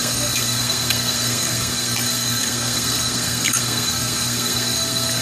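A few faint, sharp clicks and one brighter clink about four seconds in, over a steady low hum: crispy chicken-skin chicharon pieces and a spoon handled against glass bowls.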